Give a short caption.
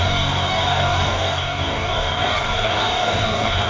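Motorcycle engine running steadily at cruising speed, mixed with wind and road noise on a low, bike-mounted microphone.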